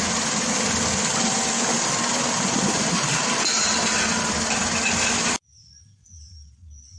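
A Jeep Renegade driving on pavement: steady engine and road noise with a low hum. The noise cuts off suddenly about five and a half seconds in, leaving a faint background with a few high chirps.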